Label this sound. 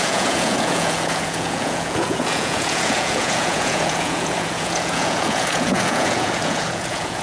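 waves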